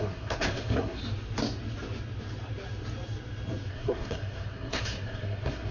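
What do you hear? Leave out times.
Scattered light clicks and taps from objects being handled on a desk, with a few sharper knocks, over a steady low hum.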